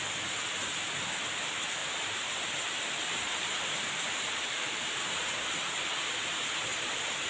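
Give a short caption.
Heavy rain falling steadily on leaves and wet ground: a dense, even hiss with a few faint ticks from single drops.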